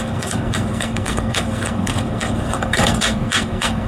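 Tarot cards being shuffled by hand: a run of light, irregular clicks and snaps of the cards, with a few sharper ones about three seconds in.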